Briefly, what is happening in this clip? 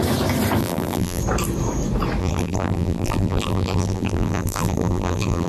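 Close-miked eating sounds: a person biting and chewing food.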